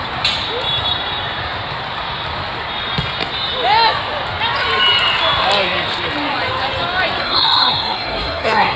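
Volleyball rally on an indoor sport court: a few hits of the ball and short squeaks of sneakers on the court floor, over a steady babble of spectators' and players' voices in a large hall.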